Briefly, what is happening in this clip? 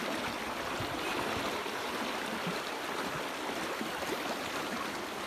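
Shallow mountain stream running over a rocky riffle.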